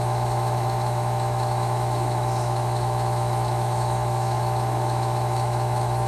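Aquarium pump running: a steady low hum with faint trickling water.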